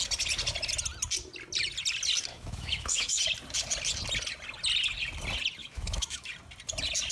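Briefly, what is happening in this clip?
A flock of budgerigars chattering and chirping together, a dense, unbroken mix of many birds' calls.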